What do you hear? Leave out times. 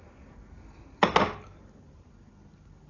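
A lemon half squeezed by hand over a plate of food.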